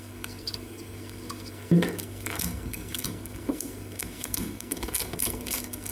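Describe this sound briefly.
Scattered small plastic clicks and taps as drone body parts are handled and fitted together and a tiny connector is pressed in with a slim metal tool.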